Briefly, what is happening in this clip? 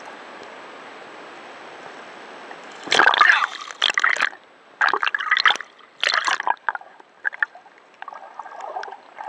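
Water gurgling and sloshing, heard through an underwater camera: a faint steady hiss.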